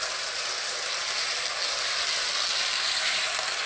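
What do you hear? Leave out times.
Hornby Blue Rapier model train running round its track: a steady whirring hiss from its small electric motor and plastic wheels, with a few faint clicks. The motor is not yet run in, which the owner takes as the reason for its rumbling.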